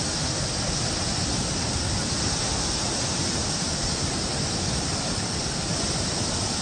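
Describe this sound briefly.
Muddy floodwater of a river in spate rushing and churning past, a steady unbroken roar of water.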